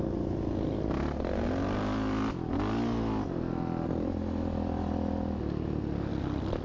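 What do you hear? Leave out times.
Yamaha Raptor sport quad's single-cylinder four-stroke engine running under way, heard from on board.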